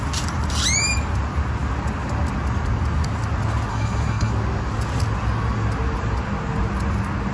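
Steady low rumble and hum of distant road traffic. About half a second in, a bird gives one short swooping call.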